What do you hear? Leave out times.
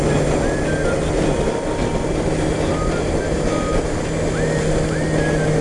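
Honda CBR250R motorcycle engine running steadily under way, with wind and road noise.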